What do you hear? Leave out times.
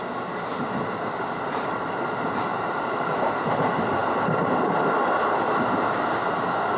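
Running noise of a JR West electric train heard from inside the carriage as it pulls away from the station and gathers speed.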